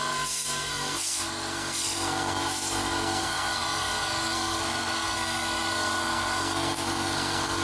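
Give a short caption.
Heavy wooden furniture being shifted and handled on a concrete floor, with scattered knocks and short scrapes.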